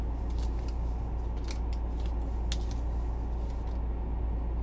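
Scattered light clicks and rustles from handling a red plastic Solo cup of salted cornmeal, over a steady low hum.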